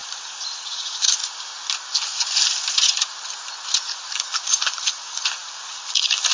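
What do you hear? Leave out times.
A European greenfinch and a European goldfinch pecking and cracking sunflower seeds on a plastic feeder tray: irregular small clicks and taps.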